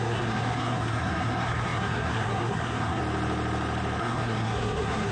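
John Deere 5310 tractor's three-cylinder diesel engine running steadily at a constant speed, with a faint whine above the engine note.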